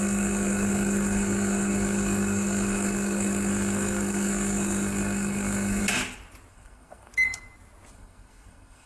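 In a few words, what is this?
espresso machine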